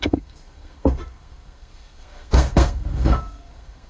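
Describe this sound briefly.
Metal clinks and knocks of bolts and tools being handled on a large aluminium plate, irregular and sharp.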